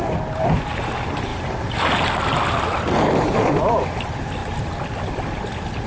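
Wind and water rushing past a keelboat sailing upwind, a steady rush that swells louder twice: for about a second and a half from about a third of the way in, and again near the end.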